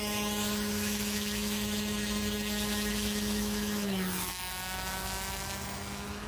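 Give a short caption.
OMPHobby M1 electric RC helicopter flying, its rotors and motor giving a steady buzzing hum.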